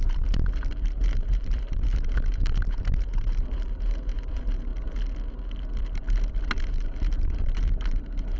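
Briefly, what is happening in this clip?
Loud, continuous wind rumble on the microphone of a moving camera, with steady road and vehicle noise underneath.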